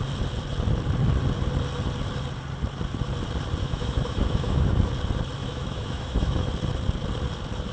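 Motorstar Easyride 150N motorcycle's single-cylinder engine running at a steady cruise of about 100 km/h, mixed with an uneven rumble of wind noise.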